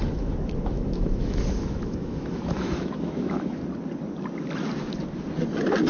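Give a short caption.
Water lapping against the hull of a fishing kayak at sea, with wind on the microphone and a few small knocks of gear being handled.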